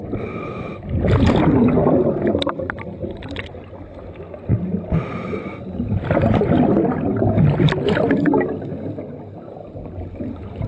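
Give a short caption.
Scuba regulator breathing underwater, picked up through a GoPro's waterproof dive housing.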